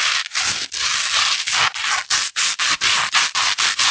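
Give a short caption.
Velcro hook tape being rubbed and scratched against loop tape in rapid repeated strokes, a crisp, crackly scratching with brief gaps between strokes.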